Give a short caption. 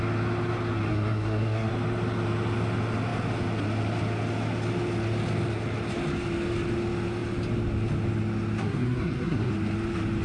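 Valtra tractor's diesel engine running steadily under load, driving a New Holland BB9060 large square baler as it picks up hay. The engine pitch dips slightly now and then.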